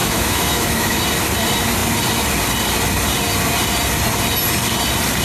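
Steady, even machinery noise with a low rumble: workshop equipment running continuously, with no distinct knocks or changes.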